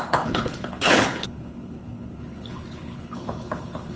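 Light metal clinks of a fine-mesh sieve and tin against a ceramic bowl, with one louder brief scrape about half a second in. After that comes a faint trickle as water is poured from a glass jug onto sifted matcha powder in the bowl.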